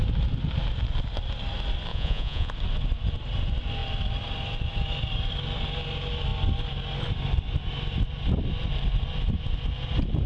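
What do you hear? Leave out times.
A 1995 Chevrolet Monte Carlo driving slowly around a gravel lot, its engine running steadily, with heavy wind noise on the microphone.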